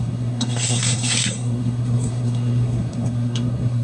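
Soft rustling of handled paper, with a few light ticks, as a small sticker is laid down on tissue paper, over a steady low hum.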